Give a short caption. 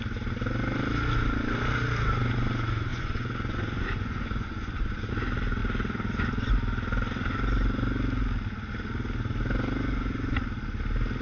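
ATV engine running steadily as the quad rides along a rough, snowy and muddy trail, with occasional sharp knocks and clatters as it goes over bumps.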